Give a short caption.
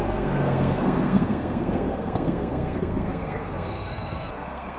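Budapest cog-wheel railway car running past close by, a loud dense rattle of wheels on the rack track.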